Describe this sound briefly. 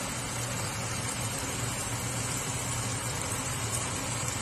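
Onions, tomatoes and meat sizzling in a nonstick frying pan as a wooden spatula stirs them. A few short knocks come as the spatula hits the pan, over a steady background hum.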